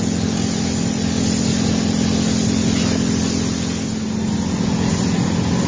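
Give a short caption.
Paint spray gun hissing as it sprays paint, over the steady hum of a motor running, probably the machinery that supplies the air.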